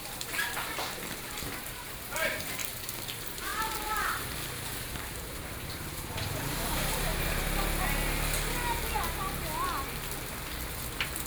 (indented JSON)
{
  "title": "Qingtan Rd., Luodong Township - the traditional market",
  "date": "2013-11-07 09:15:00",
  "description": "Rainy Day, The traffic sounds, Walking through the traditional market, From the indoor to the outdoor market markett, Zoom H4n+ Soundman OKM II",
  "latitude": "24.67",
  "longitude": "121.77",
  "altitude": "15",
  "timezone": "Asia/Taipei"
}